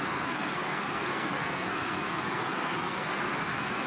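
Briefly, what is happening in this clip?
The Tanew river running over low rock-step cascades: a steady, even rush of water.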